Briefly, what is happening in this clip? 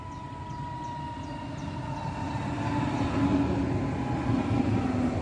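Munich S-Bahn class 423 electric multiple unit, three units coupled, running into the station. It grows steadily louder as it comes along the platform, with rumble and rail noise and the whine of its electric traction gear falling slightly in pitch as it slows.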